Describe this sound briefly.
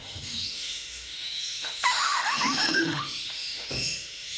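Budgerigars chattering and chirping.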